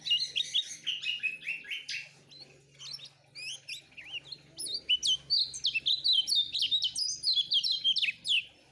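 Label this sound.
songbird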